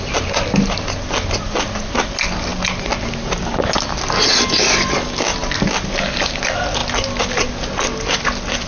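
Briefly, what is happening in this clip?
Biting into and chewing crispy breaded fried chicken coated in kimchi sauce: a steady run of short crunches and mouth clicks.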